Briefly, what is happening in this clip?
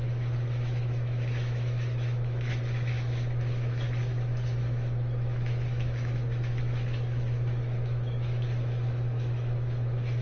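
A steady low hum runs throughout.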